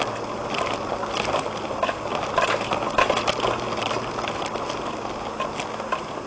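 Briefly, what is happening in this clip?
Vehicle engine running steadily at low speed under load on a rough dirt track, heard from inside the cab, with frequent clicks and knocks from the body and contents rattling over bumps.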